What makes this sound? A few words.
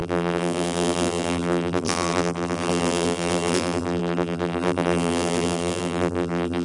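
machinery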